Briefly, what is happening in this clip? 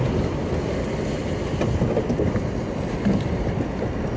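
Steady low rumble of a fishing boat under way, with wind buffeting the microphone.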